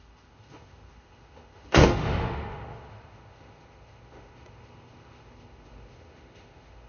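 The driver's door of a 1985 Chevrolet Camaro Z28 slamming shut once, about two seconds in, the thud dying away over about a second.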